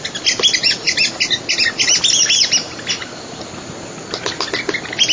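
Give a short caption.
Bird calls in quick chattering runs of sharp, high notes.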